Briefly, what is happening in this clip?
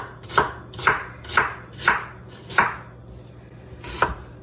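Chef's knife chopping half an onion on a wooden cutting board.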